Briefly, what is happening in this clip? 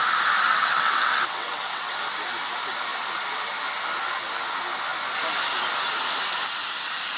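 Steam tank locomotives letting off steam: a loud, steady hiss that shifts abruptly in level and tone a few times.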